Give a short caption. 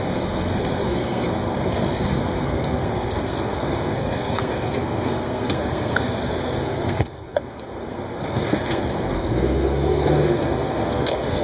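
Car interior road noise while driving on wet city pavement.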